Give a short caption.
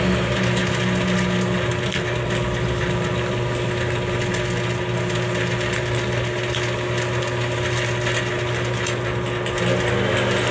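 Steady hum of a small electric motor, with a few soft sharp clicks.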